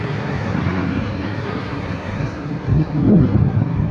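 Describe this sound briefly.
Jet airliner noise from a Boeing 737-900ER's CFM56 turbofans on landing approach: a steady low rumble and hiss.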